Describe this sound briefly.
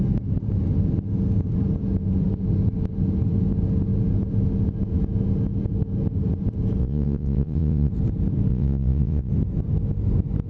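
Jet airliner cabin noise during the landing approach: a loud, steady rumble of engines and airflow with a constant low hum underneath.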